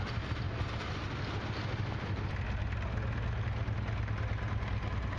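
Small vintage tractor's engine running steadily at low speed as it drives slowly past.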